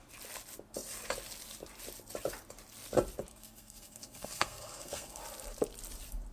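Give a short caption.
Silicone spatula stirring and scraping thick chocolate chip cookie dough in a stainless steel mixing bowl by hand: irregular soft knocks and scrapes against the metal, a few of them ringing briefly off the bowl.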